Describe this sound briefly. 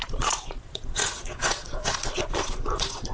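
Close-miked biting, crunching and chewing of chili peppers, with many irregular crisp crunches and wet mouth sounds picked up by a clip-on lapel microphone.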